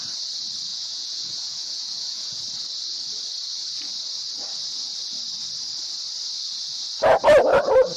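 A steady high-pitched hiss throughout. Near the end a dog barks aggressively in a quick run of five or six barks lasting about a second, teeth bared.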